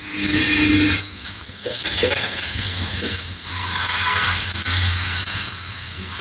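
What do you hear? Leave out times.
Oil sizzling steadily under a radish-stuffed paratha as it shallow-fries on a flat griddle (tawa), dipping briefly a few times.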